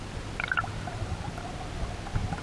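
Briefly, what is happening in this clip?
Muffled underwater sound heard through a GoPro's waterproof housing: a steady low rumble with scattered small clicks and taps.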